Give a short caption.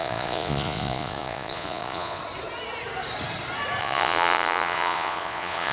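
Basketball game in a gymnasium: a ball being dribbled on the court, with indistinct voices of players and spectators echoing in the hall.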